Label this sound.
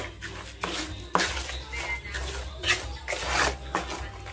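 trowel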